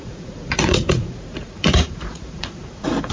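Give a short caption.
Hands handling a plastic CD jewel case: scattered clicks and taps of the plastic.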